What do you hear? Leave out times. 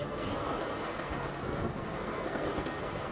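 Small motorbike engine running steadily while riding, with wind and road noise.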